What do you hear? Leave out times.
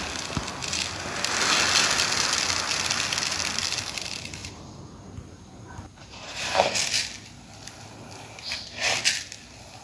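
Dry raw white rice grains rustling and sliding in a plastic basin.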